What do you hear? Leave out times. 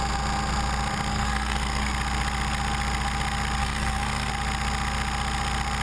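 Onboard sound of an Align T-Rex 550E electric RC helicopter in flight: a steady whine from the motor and drive gears with the rotor's buzz.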